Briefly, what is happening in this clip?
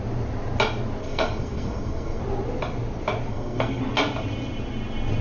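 Light, irregular clicks and taps on a steel plate, about seven in all, as chicken pieces are pressed and turned in breadcrumbs by hand.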